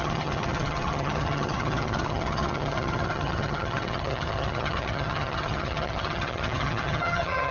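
Small engine of a homemade mini tractor running steadily. Near the end a short two-note tone sounds, higher then lower, louder than the engine.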